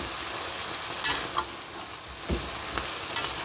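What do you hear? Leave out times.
Chicken and bell pepper strips sizzling in a wok as they are stir-fried.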